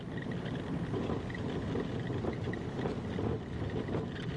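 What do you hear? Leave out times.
Light single-engine aircraft's piston engine running at low power, heard from inside the cockpit as the plane rolls along a dirt airstrip.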